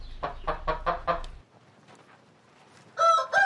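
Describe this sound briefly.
A domestic hen clucking and calling.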